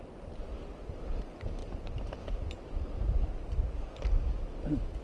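Wind rumbling on the microphone during a walk, surging unevenly, with scattered light ticks and thumps from footsteps and trekking poles on the trail.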